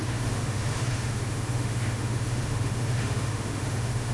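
A steady low hum, like a running appliance or electrical hum.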